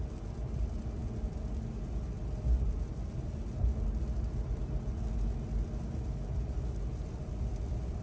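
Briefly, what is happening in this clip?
Steady in-cabin noise of a Ram 1500 TRX pickup driving on a rain-soaked road, mostly a low rumble with a hiss over it.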